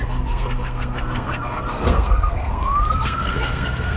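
Police car sirens: a fast yelping warble about a second in, then a long wail that rises and holds, over a low rumble.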